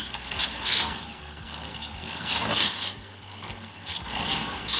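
CSM concrete mixer running with a steady low hum while gravel is shovelled in: a few sharp, gritty scrapes and rattles as the steel shovel bites into the gravel pile and tips stone into the turning drum.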